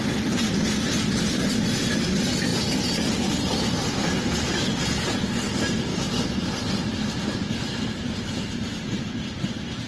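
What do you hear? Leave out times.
Container freight train of flat wagons rolling past, its wheels making a steady clatter over the rails.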